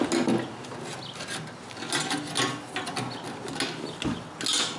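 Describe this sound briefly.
A small steel band clamp and its bolt being worked around an exhaust header pipe.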